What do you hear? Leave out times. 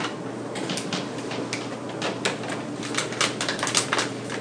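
Chalk writing on a chalkboard: a run of irregular sharp taps and short scrapes as the letters are written.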